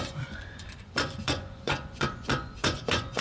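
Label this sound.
mallet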